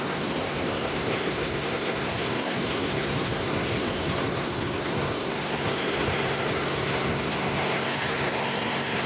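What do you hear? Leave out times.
Tractor-driven maize thresher running: a loud, steady rushing din with a strong high hiss as corn cobs are fed through it.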